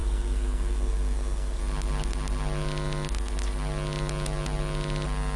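Steady electrical mains hum on the recording, with a few faint clicks about two to three seconds in.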